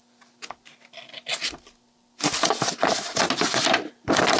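A paper instruction sheet being unfolded and handled: a few faint ticks, then crisp rustling and crinkling of the paper from about halfway in, loudest near the end.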